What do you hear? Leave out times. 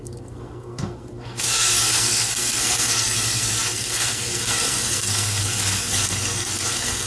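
Raw ground-beef burger patty sizzling in hot olive oil in a skillet on high heat.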